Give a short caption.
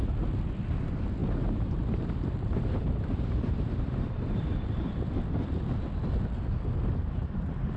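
A vehicle driving through city traffic.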